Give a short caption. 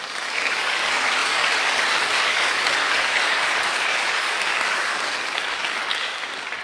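Audience applauding.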